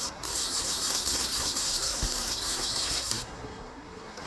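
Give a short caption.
Fast river current rushing and lapping at the bank close to the microphone.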